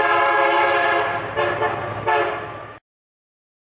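Logo sting: a held, horn-like chord sounds, is struck twice more briefly, fades away and cuts to dead silence about three seconds in.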